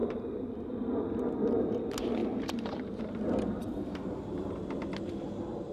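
Door being opened by its lever handle, the latch and handle clicking and rattling in a cluster of sharp clicks around the middle and a few more soon after, over a steady low rumbling noise.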